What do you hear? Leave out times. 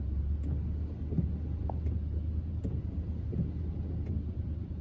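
Steady low rumble of a car driving through shallow floodwater on the road, heard from inside the cabin.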